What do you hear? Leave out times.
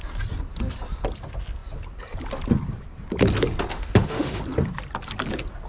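Water lapping against the hull of a small drifting fishing boat over a low steady rumble.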